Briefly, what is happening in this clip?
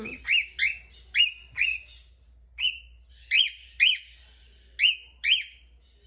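A cockatiel chatters softly.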